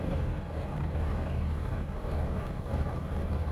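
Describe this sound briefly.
Piper Archer II's four-cylinder Lycoming engine and propeller running steadily at low power, heard inside the cockpit during the landing rollout and taxi.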